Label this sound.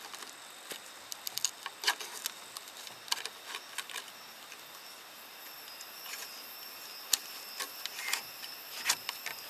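clicks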